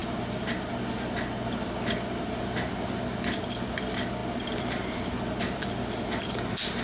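Light metallic clicks and ticks of a jackknife lock pick being rocked in the keyway of a Master Lock No. 150 brass padlock under tension, with a louder click near the end as the lock opens.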